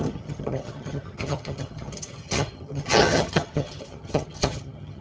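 Scissors and hands working at a cardboard shipping box to get it open: scattered clicks and short scrapes, with one louder, longer rasp of cardboard or tape about two and a half seconds in.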